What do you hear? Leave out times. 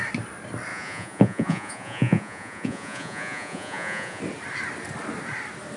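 Crows cawing repeatedly in the background.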